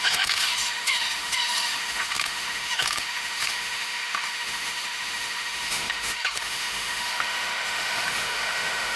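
Ironing by hand: a steam iron sliding over cotton fabric on a padded ironing board, the cloth rustling as it is smoothed, with several sharp knocks and clicks as the iron is set down and moved, the sharpest about six and a half seconds in. A faint steady high hum runs underneath.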